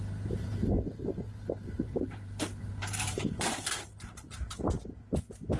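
Metallic clanks, clinks and knocks from a crew handling the breech and loading gear of a Bofors 155 mm howitzer. They come irregularly, a sharp ringing clink about three seconds in, over a steady low hum.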